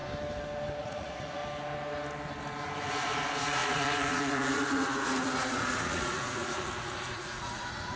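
The four single-cylinder 38cc petrol engines of a 1/6 scale RC Avro Lancaster running together on a low flypast. They grow louder to a peak about four seconds in, then drop in pitch as the aircraft passes.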